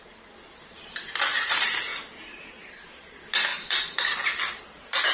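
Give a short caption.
Metal spoon scraping and knocking against small ceramic bowls while scooping out mayonnaise.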